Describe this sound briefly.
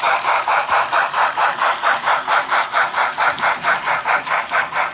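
Simulated steam exhaust from a sound-equipped H0n3 Colorado & Southern 2-6-0 Mogul model locomotive.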